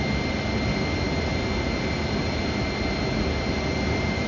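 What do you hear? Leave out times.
Metro train in an underground station.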